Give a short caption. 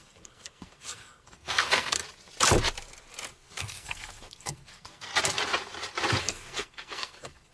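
Wooden hand plane shaving along a wooden plank in a series of rasping strokes.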